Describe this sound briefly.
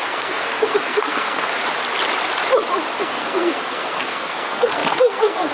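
Shallow rocky stream rushing steadily over stones, with splashing as a wooden stick is jabbed into the water.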